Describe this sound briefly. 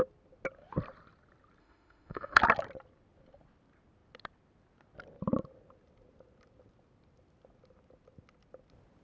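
Muffled water noise around an underwater camera: about nine short, irregular splashes or knocks as it moves through seagrass, over a faint steady hum.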